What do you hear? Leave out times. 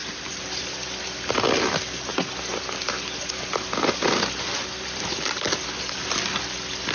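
Cardboard box being torn open by hand: packing tape ripping and cardboard flaps rustling, in scattered short crackles and clicks.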